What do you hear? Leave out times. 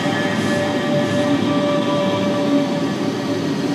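DB Class 425 electric multiple unit rolling past along a station platform, its electric traction equipment giving a steady whine over the rolling noise of the wheels.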